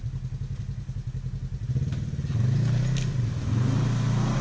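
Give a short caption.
Polaris RZR XP 1000 side-by-side's engine running hard under load as it pulls a stuck pickup on a tow line, revving up in several surges with lulls between.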